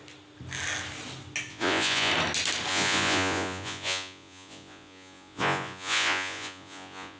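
A wooden bed-frame panel being handled on a wooden worktable: knocks and a longer scraping shuffle as it is moved, then one sharp knock about five and a half seconds in as a wooden block is set against it. A faint steady hum runs underneath.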